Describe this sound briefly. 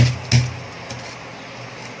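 Metal spoon tapping the crisp shell of a large baked meringue in short runs of quick, sharp taps, cracking it open, with softer crunching of the broken shell between the runs.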